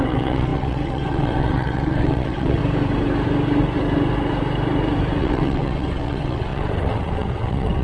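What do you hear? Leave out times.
Motorcycle engine running under way, its note drifting slowly up and down with speed.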